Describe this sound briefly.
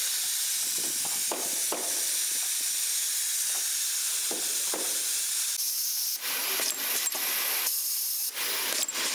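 Automatic dropper-bottle feeding and filling machine running with a constant hiss.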